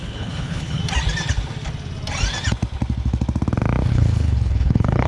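Royal Enfield Classic 350's single-cylinder engine running loud and deep through an aftermarket Wild Boar silencer. The throttle is blipped twice, at about three and a half and five seconds in, and the revs rise and fall each time.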